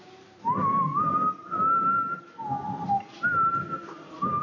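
A man whistling a slow hymn tune in short phrases with brief pauses. The first note slides up about half a second in, and one lower note comes near the middle.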